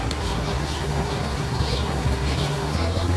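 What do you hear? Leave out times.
Small birds chirping in many short, high notes scattered throughout, over the rustle of a light breeze in the trees.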